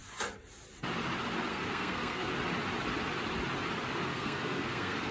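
A few faint knocks, then a sudden switch about half a second in to a steady low hum with hiss, like a room fan or air conditioner running.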